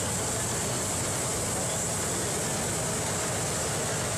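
Tanks driving past close by, their engines and tracks making a steady, loud noise.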